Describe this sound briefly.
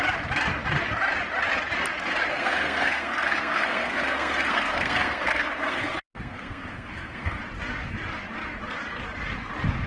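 Northern gannet breeding colony calling: a dense, continuous chorus of calls from many birds at once.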